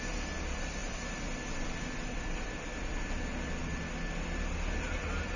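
Steady low rumble of an airport apron bus driving, heard from inside the passenger cabin, with a thin steady high whine running through it.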